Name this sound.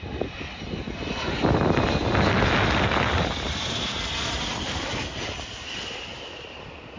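airplane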